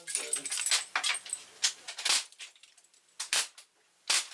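Three sharp shots from Hammerli 850 Magnum CO2 air rifles, a little over two seconds in, at about three and a half seconds and just after four seconds, with lighter clicks and knocks in the first half.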